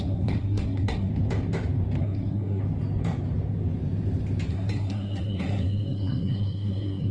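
Intercity train heard from inside the coach: a steady low rumble of the running gear with regular clicks from the wheels over the track. From about four and a half seconds in, thin high squealing tones join in as the train brakes into a station, and there is one sharp click near the end.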